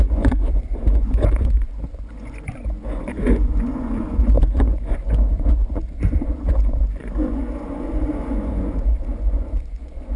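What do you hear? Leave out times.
Underwater noise heard through a waterproof camera housing.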